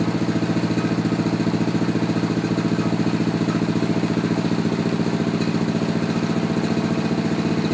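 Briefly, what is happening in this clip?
The sawmill's engine running steadily.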